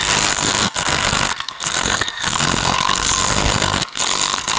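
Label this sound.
file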